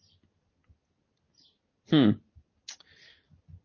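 A single sharp computer-mouse click nearly three seconds in, after a brief hummed 'hmm'; otherwise near silence.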